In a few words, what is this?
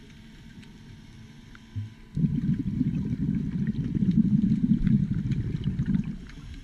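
exhalation bubbles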